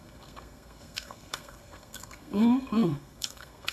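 Close-miked chewing of fried shrimp, with scattered small wet mouth clicks. About two and a half seconds in, a short two-part hum comes from the eater.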